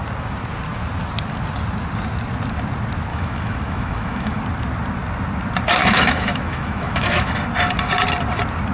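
Wire grill basket clattering onto a thin aluminium tray about five and a half seconds in, with a short ringing tone, then rattling against it a few more times. Under it is the faint steady hiss and occasional crackle of a charcoal fire.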